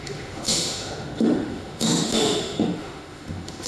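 Precision optical-fibre cleaver being worked by hand to cleave a bare fibre: about six sharp clicks and snaps from its clamps, lid and blade carriage.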